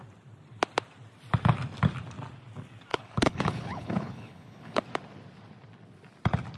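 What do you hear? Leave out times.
Fireworks display: a rapid, irregular run of sharp bangs and clustered crackling pops, with several denser, louder volleys.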